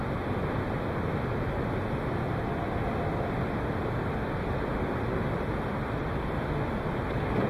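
Steady rushing room noise with a low rumble, even in level throughout; no ball strikes are heard.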